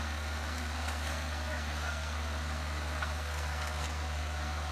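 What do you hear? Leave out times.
CASE excavator's diesel engine running at a steady, unchanging pitch, a deep constant drone.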